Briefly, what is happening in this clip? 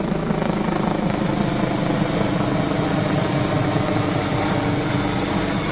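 MH-139 Grey Wolf helicopter, a twin-turbine machine, flying past: steady rotor beat with a high thin turbine whine.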